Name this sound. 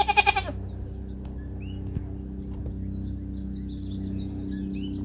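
goat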